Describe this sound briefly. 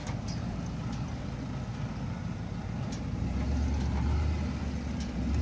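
A 4x4 crawling slowly over a rocky dirt trail: the engine runs steadily at low speed while the tyres crunch over stones, with frequent clicks and knocks from rocks and the body.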